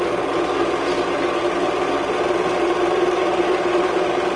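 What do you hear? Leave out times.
Film projector running steadily: a constant mechanical whir and hum from its motor and film drive.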